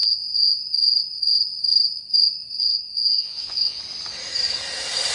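Crickets chirping: a steady high trill that pulses about twice a second. A rising whoosh swells in over the last two seconds.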